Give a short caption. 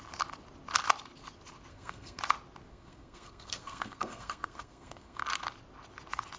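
Plastic pieces of a stickerless pyramid-shaped twisty puzzle clicking and clacking as it is turned by hand, in a quick, irregular run of sharp clicks.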